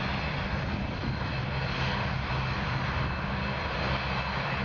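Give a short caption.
Turboprop airliner engines running as a Bombardier Dash 8 Q400 taxis, a steady drone with a low propeller hum under a wide rushing noise.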